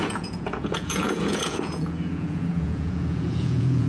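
Metal clinks and knocks of tools and parts being handled on the engine stand during the first two seconds, then a steady low engine hum that swells near the end.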